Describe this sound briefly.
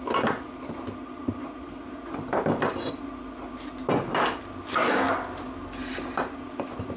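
Metal differential parts (casing, cover, bearings and small fittings) being handled and set down on a workbench: about a dozen separate clinks and knocks, irregularly spaced, over a steady low hum.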